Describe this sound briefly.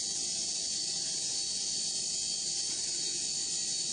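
Small quadcopter drone flying, its propellers giving a steady high-pitched buzz whose pitch wavers slightly.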